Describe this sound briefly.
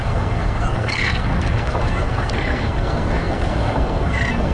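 A large mixed flock of royal terns, black skimmers and gulls calling.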